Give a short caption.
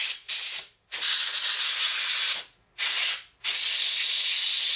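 Compressed-air blow gun blasting air through a 1980 Johnson 15 hp outboard's carburetor, blowing deposits out of its passages.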